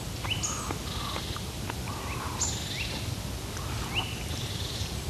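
Birds calling in woodland: short calls that sweep sharply up in pitch, repeated every second or so, over a steady low rumble.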